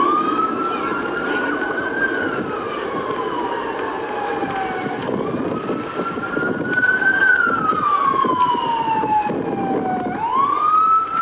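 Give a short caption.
A siren wailing.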